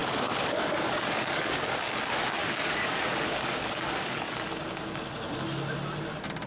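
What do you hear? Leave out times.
An old sedan rolling to a stop.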